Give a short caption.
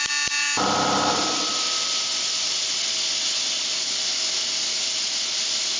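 CNC plasma cutting table cutting steel plate.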